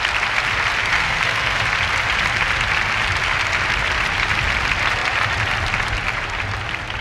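Congregation applauding, a dense steady clapping that starts to die down near the end.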